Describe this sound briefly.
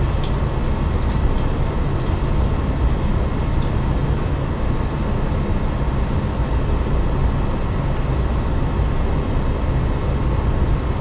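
Steady rushing street noise with a heavy low rumble: the soundtrack of a bike-ride video through city streets, played over loudspeakers.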